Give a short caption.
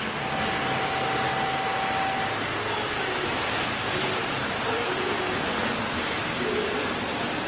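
N-gauge model trains running on the layout: a steady whirr and rattle of small motors and wheels on track, with no breaks.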